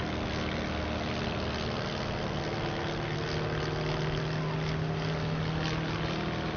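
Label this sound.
airplane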